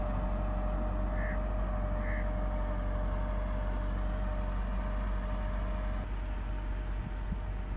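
Massey Ferguson 375 tractor's four-cylinder diesel engine running steadily under load, heard at a distance as it pulls a laser land leveler.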